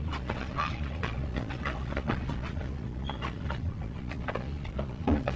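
Handling noise on a handheld camera: a steady low rumble with many small clicks and knocks, and a louder knock near the end.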